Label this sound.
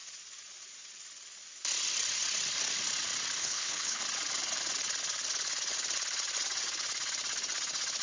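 waterjet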